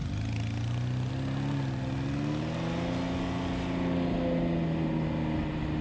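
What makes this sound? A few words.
motorcycle engine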